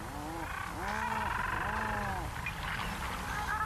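Seabirds calling: three drawn-out calls about a second apart, each rising and then falling in pitch.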